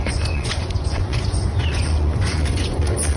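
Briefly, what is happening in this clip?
Footsteps on a dirt trail strewn with dry leaves and pine needles, with birds chirping lightly in the background.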